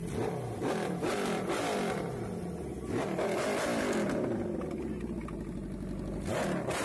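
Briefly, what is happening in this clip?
Engines revving up and down across a run of short clips, the pitch rising and falling again and again.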